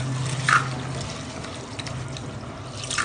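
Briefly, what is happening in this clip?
Water poured from a steel bowl onto basmati rice in a plastic tub to soak it, with a hand stirring the rice in the water.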